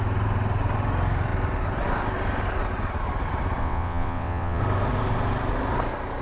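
Yezdi motorcycle engine running steadily at low speed on a rough lane. About a second before the end, a sharp knock as a tree branch strikes the rider's helmet.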